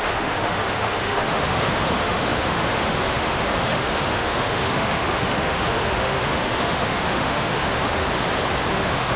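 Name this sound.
stream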